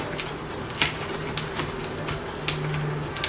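A handful of sharp, irregular clicks and ticks as fingers work the plastic video cable connector and taped cable on the back of a laptop LCD panel, over a faint steady low hum.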